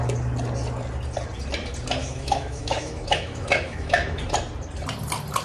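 Great Dane lapping water from a stainless-steel bowl, a steady rhythm of wet laps about two and a half a second, over a low steady hum that drops away near the end.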